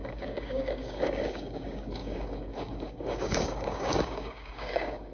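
Handling noise from the phone being picked up and repositioned: rustling and scraping, with a few sharp knocks, the loudest about three and a half seconds in.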